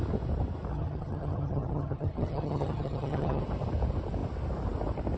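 Small waves breaking and washing up a sandy beach, with heavy wind buffeting the microphone as a steady low rumble.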